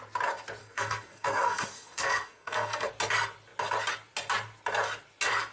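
Metal spatula scraping and stirring semolina roasting in ghee in a metal pan, about two strokes a second; the semolina has been roasted until browned, the first stage of suji halwa.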